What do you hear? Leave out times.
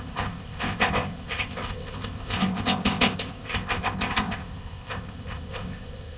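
Sunward amphibious excavator's engine running steadily.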